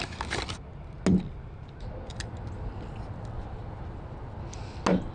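Plastic packaging of a spool of fluorocarbon fishing line being opened and handled: a run of small crinkling clicks at the start, then two sharp snaps, about a second in and near the end, over a steady low rumble.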